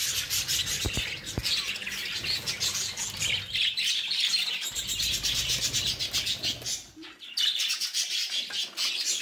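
A flock of budgerigars chattering: many fast, high chirps and warbles overlapping without a break, easing off briefly about six and a half seconds in.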